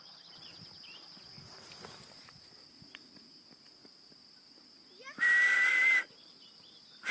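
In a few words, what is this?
whistle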